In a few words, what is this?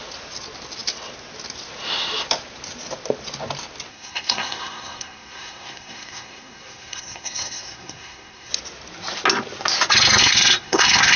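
file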